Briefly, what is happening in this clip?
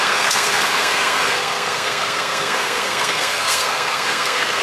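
Steady hiss of egg-crepe batter with egg and scallions sizzling on a flat-top griddle, under a constant low hum.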